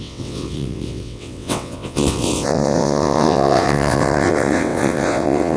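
Skateboard: a sharp clack about two seconds in, then its wheels rolling loudly for about three seconds, ending with a few quick clacks near the end.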